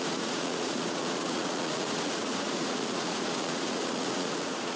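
Rushing water of a shallow rocky stream splashing and tumbling over boulders, a steady noise.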